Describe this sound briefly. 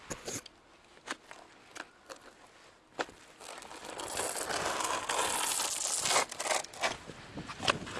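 Torch-on bitumen roofing felt being handled and pressed, with scattered clicks, crinkling and scraping.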